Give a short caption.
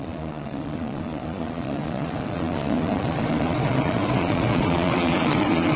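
Diesel-hauled passenger train pulling into the station.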